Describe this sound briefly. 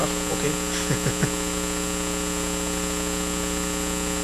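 Steady electrical mains hum on the sound system, several even tones held without change.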